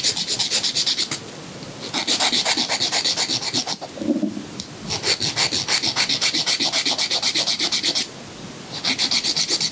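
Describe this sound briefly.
A nail file being drawn quickly back and forth across a fingernail in a manicure, a dry rasping scrape of rapid strokes.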